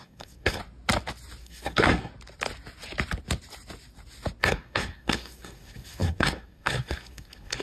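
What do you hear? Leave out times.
Tarot cards being handled: a run of irregular light clicks and taps as the deck is worked through and cards are drawn.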